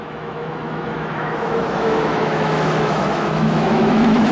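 A road vehicle approaching on the highway, its tyre and engine noise growing steadily louder for about four seconds.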